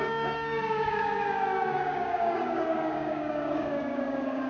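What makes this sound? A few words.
siren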